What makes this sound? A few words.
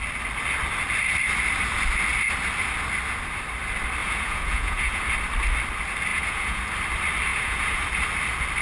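wind noise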